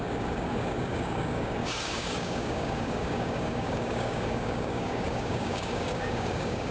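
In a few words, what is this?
engine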